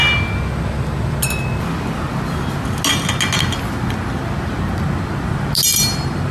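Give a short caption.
Candy-coated green grape skewers (tanghulu) tapped and set down on a ceramic plate.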